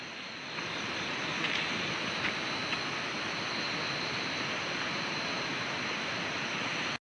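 Steady rushing noise with a thin high whine above it, cutting out for an instant near the end.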